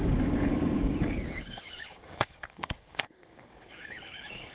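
Boat engine running, then shutting down as the boat reaches its fishing spot, dying away about one and a half seconds in. A few sharp knocks follow a moment later.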